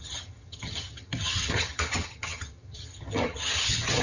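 Tarot cards being slid across a table and gathered into a stack: a series of short, soft scraping rubs with a couple of light knocks.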